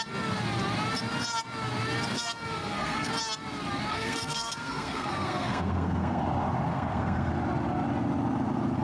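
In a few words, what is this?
power saw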